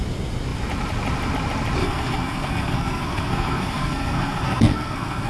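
Electric motor of a homemade pickup winder starting up about half a second in and running steadily at its slow speed, spinning the bobbin holder on its shaft. A single sharp click sounds about four and a half seconds in.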